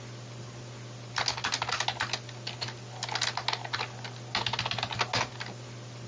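Typing on a backlit gaming keyboard: three quick runs of key clicks with short pauses between them, ending with one louder key stroke.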